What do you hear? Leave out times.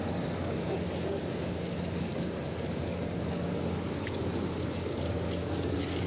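Water splashing and running steadily as surfaces are washed down, over a steady low machine hum.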